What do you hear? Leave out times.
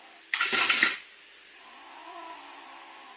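Recorded 'evil meow' cat sound played from a speaker hidden in a box.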